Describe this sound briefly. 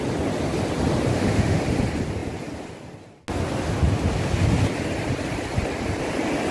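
Ocean surf washing in around the rocks, with wind buffeting the microphone.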